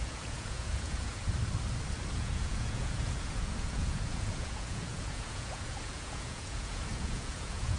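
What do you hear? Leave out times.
Steady rainfall, an even hiss without a break.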